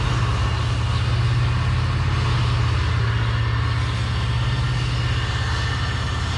Arbeitsgeräusche im Ort. In der Senke auf einem Bauernhof wird mit einem Traktor Heu in die Scheune eingebracht. Auf einem Hügel wird parallel Holz geschnitten.
Work sounds in the village. In a valley at a farmhouse a tractor transports hay into the stable. On a hill a man saws wood.